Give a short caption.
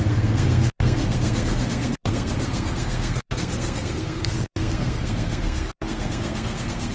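Pen scratching on paper as a line drawing is traced, with a steady low hum under it.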